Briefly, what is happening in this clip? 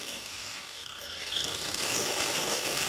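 Electric RC rock crawler's motor and drivetrain whining as it climbs over rocks, with a few sharp knocks along the way.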